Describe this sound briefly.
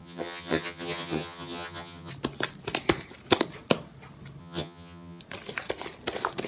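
Fluffy slime being pressed onto a surface and peeled off again and again: irregular sticky crackles and small pops as it picks up leftover slime residue.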